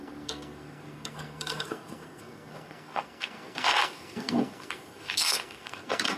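Metal hardware being handled on a bus bar: light clicks and clinks of cable lugs and nuts going onto the studs, with several louder scraping rustles in the second half.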